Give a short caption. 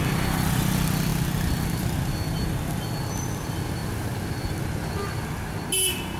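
Busy street traffic heard from a moving cyclo: motorbike engines swell and fade as they pass. Several short horn toots sound.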